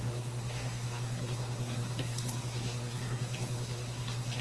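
A person chewing a mouthful of chicken up close to the microphone: faint, scattered wet mouth clicks over a steady low electrical hum.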